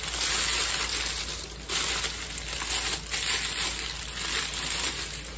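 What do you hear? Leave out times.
Shredded paper packing filler rustling and crackling as hands dig through a box.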